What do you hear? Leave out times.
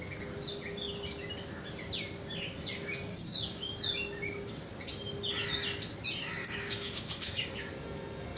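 Many small birds chirping together in a busy, overlapping chorus of short high calls.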